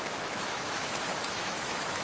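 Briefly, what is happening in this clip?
Steady rain falling on surfaces, an even, unbroken hiss.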